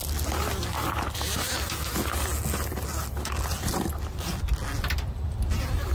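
Zipper on a soft-shell rooftop tent's waterproof cover being pulled along its edge, rasping in short, irregular stretches over a low rumble.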